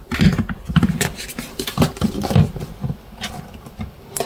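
Cosmetic cream jars and tubes being handled and set down, giving a few light knocks and clicks, the loudest about half a second in and again about two and a half seconds in.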